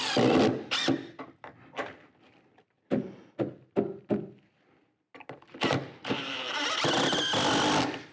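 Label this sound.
cordless drill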